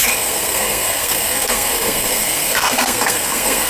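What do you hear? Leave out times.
Small camp stove burning with a steady hiss while food sizzles in a metal mess tin, with occasional clinks and scrapes of metal utensils against the pan.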